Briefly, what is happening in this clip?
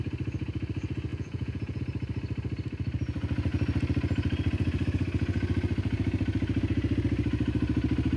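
2022 Arctic Cat Alterra ATV engine running as the quad is ridden.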